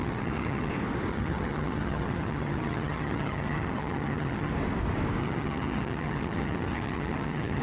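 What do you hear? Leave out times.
Ocean surf washing onto the beach as a steady hiss.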